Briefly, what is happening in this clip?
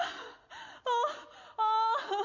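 A woman's short breaths and a brief rising cry.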